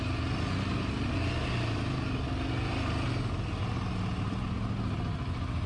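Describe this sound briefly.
Yamaha Raptor 700's single-cylinder four-stroke engine under way, its pitch rising and falling again and again as the throttle is opened and closed.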